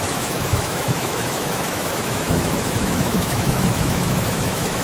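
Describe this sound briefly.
Steady heavy rain with rolling thunder.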